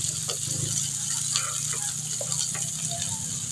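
Chopped garlic and green onion whites sizzling in hot oil in a nonstick frying pan, with a spatula scraping and clicking against the pan as they are stirred. A steady low hum runs underneath.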